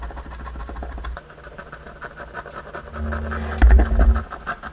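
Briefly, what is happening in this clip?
Hand work on metal parts: scratching and rubbing with a rapid run of clicks and knocks.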